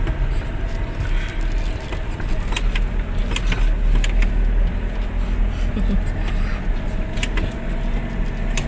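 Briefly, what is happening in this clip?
A four-wheel-drive vehicle driving along a bumpy dirt track, heard from inside the cab: a steady low engine and road rumble with frequent rattles and knocks as it goes over the ruts.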